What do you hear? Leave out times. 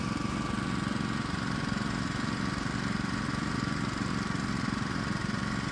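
Honda portable gasoline water pumps running steadily at a constant speed, a continuous engine hum with a steady whine, as they pump water out of the muddy pond.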